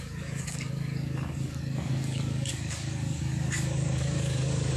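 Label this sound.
vehicle engine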